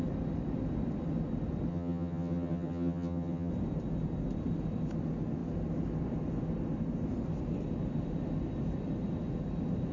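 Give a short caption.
Jet airliner cabin noise on final approach: a steady, loud drone of the engines and rushing air heard from inside the cabin.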